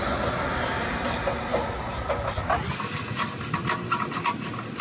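Phillips screwdriver working the screw of a license plate light housing on a chrome bumper: a steady rushing background for the first few seconds, then a run of sharp, irregular metal clicks and ticks as the tool turns and knocks against the screw and housing.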